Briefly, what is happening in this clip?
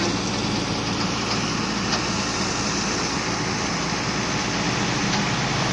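JCB backhoe loader's diesel engine running steadily as the backhoe digs.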